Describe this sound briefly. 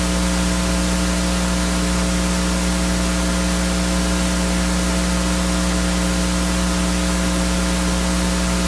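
Steady electrical mains hum with a layer of hiss, unchanging throughout, with no other sound.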